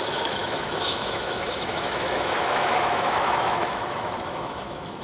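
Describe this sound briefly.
Live-steam G-scale model train running on garden track.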